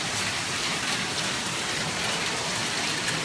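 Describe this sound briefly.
Heavy hailstorm: hail and rain pelting down on pavement and rooftops in a dense, steady hiss.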